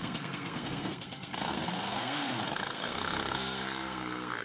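Two-stroke shifter kart engine running with a rapid, even popping, then revving up and back down, and climbing steadily in pitch near the end as the kart pulls away under throttle.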